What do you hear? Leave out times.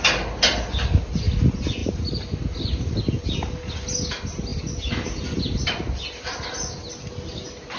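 Irregular metallic clinks and knocks, a dozen or so spread unevenly, as steel bars and hand tools are set into and shifted on a steel gate frame.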